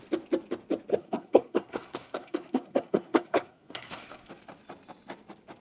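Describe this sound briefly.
Barbed felting needle stabbing again and again into wool on a felting pad.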